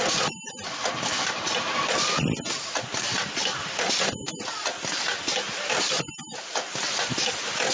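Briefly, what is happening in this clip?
Ultrasonic welding machine cycling automatically on kitchen scouring sponges.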